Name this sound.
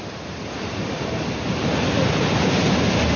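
waterfall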